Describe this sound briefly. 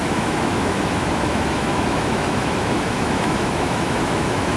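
Steady rush of a large waterfall and river rapids in monsoon flood, with no pitched sound in it; the tone of the rushing water shifts several times.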